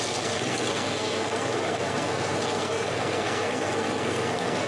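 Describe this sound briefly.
Butter melting and sizzling in a stainless steel pot, a steady frying hiss with faint crackles, over a steady low hum.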